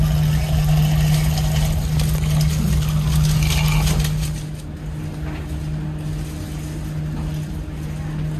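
Hot water running from a dispenser spout into a cup of instant noodles, over the steady low hum of a passenger ship's engines. The pouring stops about four and a half seconds in, leaving only the ship's drone.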